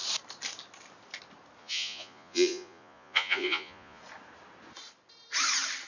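Flat-pack bamboo bench parts and their cardboard box being handled: scattered knocks and clacks of wood with scrapes and rustles, and a longer, louder rustling scrape near the end.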